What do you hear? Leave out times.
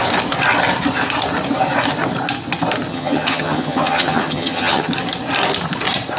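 Wooden spoon stirring a thin cocoa-and-milk mixture in a speckled stone-coated non-stick saucepan, with quick, irregular scrapes and light clicks against the pan's bottom and sides.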